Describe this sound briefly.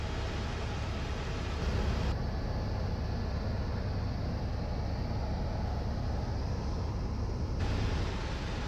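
Helicopter in flight heard from inside the cabin: steady, loud rotor and engine noise, a deep rumble with a faint high whine. The sound changes abruptly a few times.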